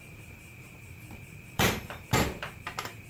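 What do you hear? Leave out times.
Three sharp metallic clicks from handling a motorcycle's loose drive chain and rear-axle hardware.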